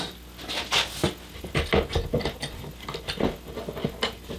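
Steel C-clamps being fitted and screwed tight on an aluminium rail and MDF board: a string of light, irregular clicks and knocks of metal on metal and on wood.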